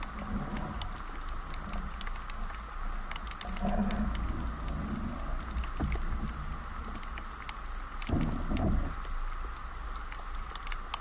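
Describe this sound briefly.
Underwater ambience over a shallow rocky seabed as picked up by an action camera in its housing: a faint steady crackle of scattered clicks over a constant hiss.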